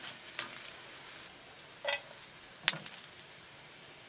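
Food sizzling in a pan on top of a wood stove as it is stirred with a metal spoon. The sizzling is loudest in the first second or so and then eases. Sharp metal clinks against the pan come about two and three seconds in.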